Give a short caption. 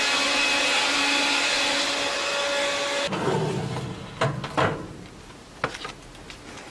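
Stick vacuum cleaner running steadily with a motor whine as it sweeps the floor.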